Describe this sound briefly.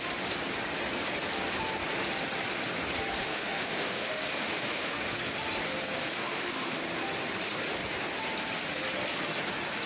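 Hail pelting down on a car and a gravel driveway: a dense, steady patter of countless small hits, going on throughout.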